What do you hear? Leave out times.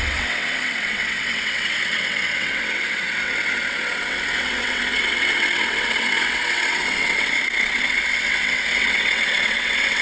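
Handheld reciprocating saw running and cutting into a panel of the dome, with a steady high-pitched whine.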